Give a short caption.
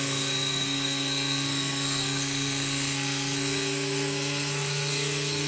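Blade 450X electric RC helicopter spooling up from a standstill.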